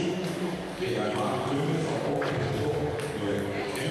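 Steady chatter of voices filling a large sports hall, with a few sharp clicks of a table tennis ball being hit during a rally.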